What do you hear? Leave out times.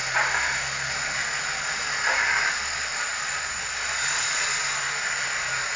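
Zimo sound decoder's steam locomotive sound played through a small ice cube speaker in a model loco.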